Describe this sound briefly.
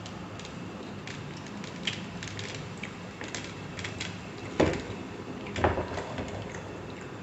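Fingers tearing parotta and picking at beef fry on a steel plate: small scattered ticks and soft squishing, with a few sharper knocks of hand or food against the plate.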